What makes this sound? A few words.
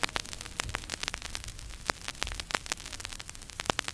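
static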